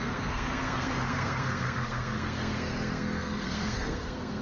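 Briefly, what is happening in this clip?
Road traffic: a motor vehicle's engine running close by, its pitch shifting, over a steady rush of road noise.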